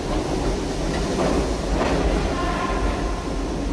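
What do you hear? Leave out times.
New York City subway train running past a station platform.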